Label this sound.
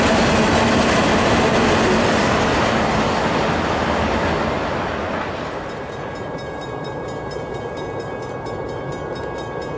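freight train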